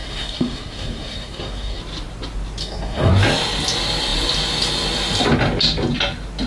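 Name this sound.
water tap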